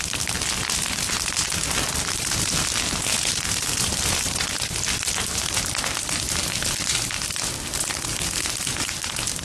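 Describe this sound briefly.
Prescribed prairie fire crackling as flames burn through dry standing goldenrod and other tall forbs, with many irregular sharp pops over a steady hiss.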